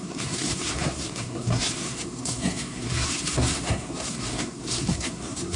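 Hands kneading raw ground-meat meatloaf mix in a bowl: faint, irregular squishing, with a few soft thumps.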